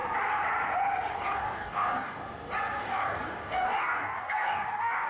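A dog barking over and over, a bark roughly every half second to second, each bark pitched and fairly high.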